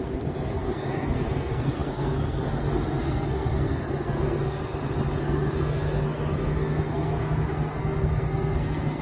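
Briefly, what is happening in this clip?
Jet engines of an Emirates wide-body airliner running steadily as it rolls slowly along the runway: a constant rushing rumble with several steady whining tones on top.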